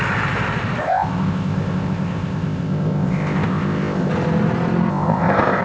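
Motorcycle engine and surrounding scooter and car traffic running in slow, dense stop-and-go, with low wind rumble on the helmet microphone. A short rising chirp sounds about half a second in, and a steady pitched tone, like a vehicle horn, holds for about a second and a half near the end.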